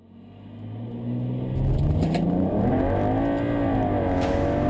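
Tuned BMW 335i's N54 twin-turbo straight-six fading in, heard from inside the cabin; about two seconds in its pitch rises and then wavers up and down as it revs.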